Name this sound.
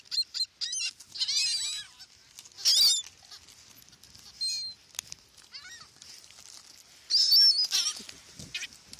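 gull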